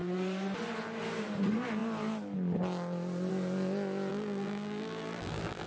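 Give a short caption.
Rally cars, among them a Peugeot 208 Rally4, passing one after another on a tarmac stage. Each engine revs hard, its pitch rising and falling over and over through gear changes and lifts for the corner.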